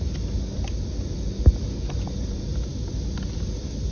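A wide hoof-trimming blade cutting through a donkey's hoof horn, paring away separated, diseased hoof wall: a few faint crisp cuts over a steady low rumble, with one sharp knock about one and a half seconds in.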